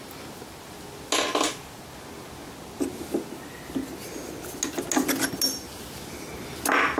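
Metal clinks and knocks of a Forstner bit being loosened and taken out of a drill press chuck: a sharp clink about a second in, a flurry of small clicks around the middle, and the loudest clank near the end with a short ring after it.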